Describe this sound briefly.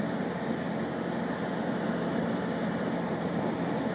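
Engine of a vehicle running steadily, heard from inside its cab as an even drone with a constant low hum.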